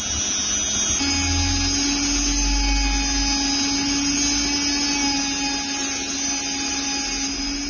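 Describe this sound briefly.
Hand-held rotary tool (Dremel-type) spinning a small cutting disc against a brass strip: a steady high whine with a hiss of metal being cut.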